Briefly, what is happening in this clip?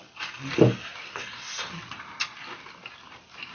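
Mouth sounds of people chewing fried shrimp ball skewers: scattered wet smacks and clicks.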